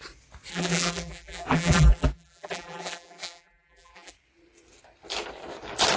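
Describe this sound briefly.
Handling noise from a phone being moved and covered: scattered knocks and clicks.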